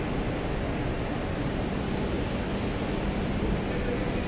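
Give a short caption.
Steady industrial machinery noise, an even rushing sound with a faint low hum running under it.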